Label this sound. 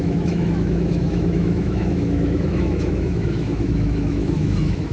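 ferry engine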